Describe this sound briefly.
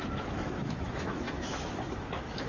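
Narrow-gauge railway passenger coaches rolling past close by: a steady rumble with the wheels clicking over the rail joints.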